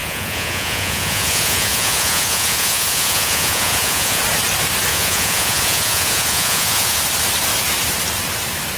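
Soft, steady rushing noise that swells about one and a half seconds in and fades toward the end.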